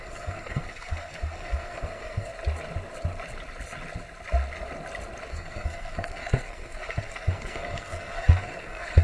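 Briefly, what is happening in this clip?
Muffled underwater sound from a submerged camera.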